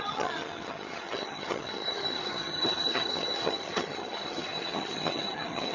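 Train running, heard from aboard at an open window or door: steady rumbling with irregular clicks of the wheels over the rail joints, and a steady high whine over the top. The sound cuts off suddenly at the end.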